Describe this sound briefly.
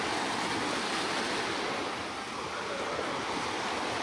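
Small sea waves breaking and washing up the sand at the water's edge.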